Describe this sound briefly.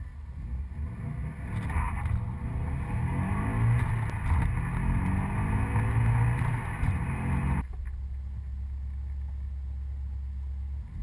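Turbocharged 2.0-litre flat-four of a 1998 Subaru Impreza WRX STI Type R, heard inside the cabin, revving hard and climbing through the gears in a 0-100 km/h acceleration run.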